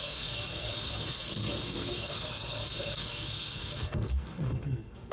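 Bathtub spout running a steady stream of water into a short copper pipe held beneath it. The water is shut off at the faucet handle about three and a half seconds in, followed by a few soft knocks.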